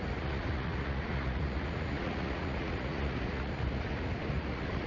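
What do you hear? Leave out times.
Kawasaki KLR650 motorcycle riding at a steady speed: constant rushing wind and road noise on the camera microphone, with the single-cylinder engine running underneath.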